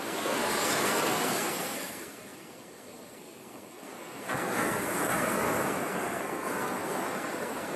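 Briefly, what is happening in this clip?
Surf breaking and washing up a sandy beach.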